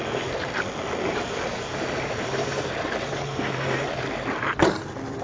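Wind rushing over the microphone of a moving camera, with a steady low hum underneath and one sharp click near the end.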